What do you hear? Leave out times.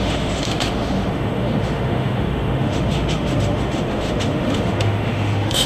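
Scissors snipping paper, with faint paper scratches and rustles over a steady hiss.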